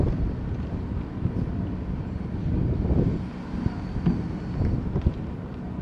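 Low rumble of a vehicle engine and wind on the microphone as an armoured security vehicle drives past. There are a few sharp pops from fireworks between about three and a half and five seconds in.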